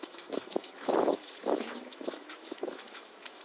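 Footsteps walking over rough stone, a little under two steps a second, the loudest step about half a second in.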